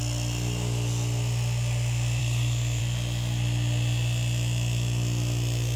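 Electric straight-knife fabric cutting machine running with a steady hum as its vertical reciprocating blade cuts through cloth.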